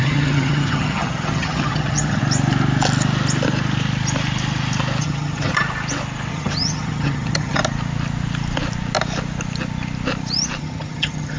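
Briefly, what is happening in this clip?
Close-miked eating: chewing and mouth smacks, with sharp clicks of a spoon and chopsticks against the bowl. Short high chirps of small birds sound several times in the background.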